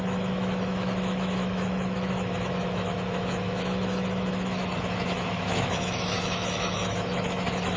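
Excavator diesel engine and hydraulic system running steadily to power an excavator-mounted hydraulic pile cutter, with a constant low hum throughout. The sound brightens slightly about five and a half seconds in.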